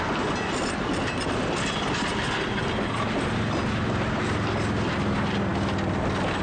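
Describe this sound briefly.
Niles Canyon Railway excursion train passing close by, its steel wheels rolling and rattling on the rails.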